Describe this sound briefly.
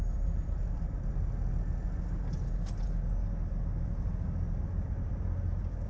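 Volvo FH truck's engine and road rumble, heard inside the cab while driving. The low engine note shifts up and down as speed changes.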